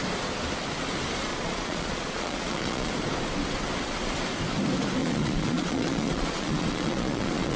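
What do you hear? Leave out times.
Steady rain pattering, with rolls of thunder rumbling low under it.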